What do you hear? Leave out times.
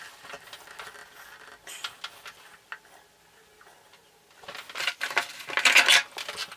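Scattered light clinks and scrapes of a metal pipe wrench and small tap parts handled against a ceramic basin and chrome tap.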